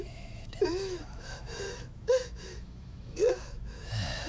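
A man sobbing, with about four short gasping, whimpering sobs and breathy intakes between them.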